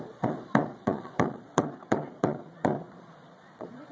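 A small child's hand slapping the plastic surface of a playground slide, about nine sharp strikes at roughly three a second that stop about three seconds in.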